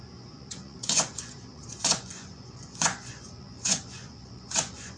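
Small paring knife chopping spring onions on a plastic cutting board: a sharp tap of the blade on the board about once a second.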